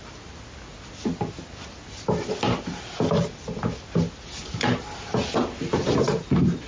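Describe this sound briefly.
A thin wooden rolling pin rolling out yeast dough into a thin sheet on a table: irregular rubbing and wooden knocks as the pin rolls back and forth.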